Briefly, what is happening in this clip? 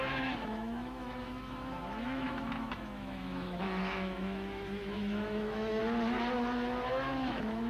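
Toyota Celica racing car's engine running at high revs. Its note climbs slowly and drops back abruptly several times, as with gear changes.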